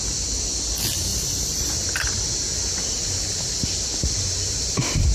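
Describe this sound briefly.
Steady high-pitched shrilling of insects such as crickets.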